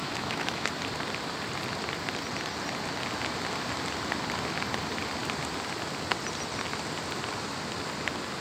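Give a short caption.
Steady monsoon rain falling, with many scattered close raindrop ticks over the even hiss.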